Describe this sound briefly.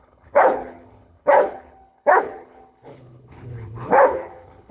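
Rottweilers squabbling.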